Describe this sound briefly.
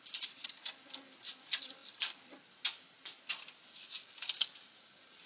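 Bamboo being split into thin strips with a knife: sharp, irregular cracks and clicks, over a steady high insect drone.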